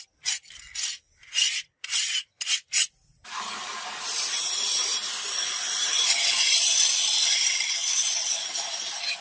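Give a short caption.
A file scraped across a hardened steel sword blade in about a dozen short strokes, a file test of the blade's hardness.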